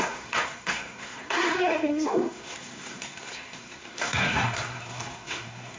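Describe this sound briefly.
A knife and utensils knocking and clinking on a cutting board as grilled chicken is cut up, irregular sharp clicks and knocks throughout, with short bits of talk in between.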